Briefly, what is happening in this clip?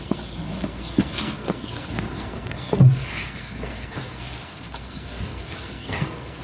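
Two kittens play-fighting inside a wooden box, their bodies and paws knocking against the plank floor and walls in scattered knocks.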